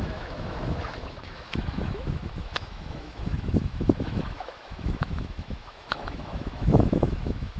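Wind buffeting the microphone on the deck of a small sailboat under spinnaker, in uneven low gusts that rise and fall every second or so, with a few faint sharp clicks.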